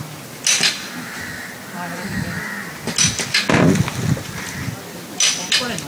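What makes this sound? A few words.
crowd shouting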